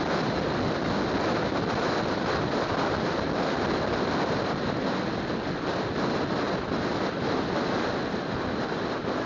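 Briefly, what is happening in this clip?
Car driving on a road.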